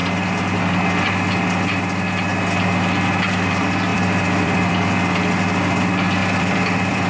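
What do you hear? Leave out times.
Steady engine drone of the vehicle towing a ten-wheel hay rake through cut hay, holding an even pace with a deep hum.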